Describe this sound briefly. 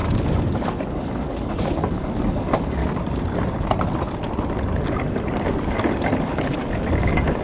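Wind buffeting the microphone in a steady low rumble, with scattered light knocks from footsteps on the wooden pier planks.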